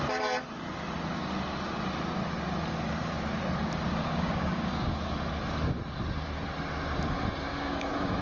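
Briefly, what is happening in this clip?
Diesel engines of heavy tractor-trailer trucks running under load as they pass and climb, a strong steady drone.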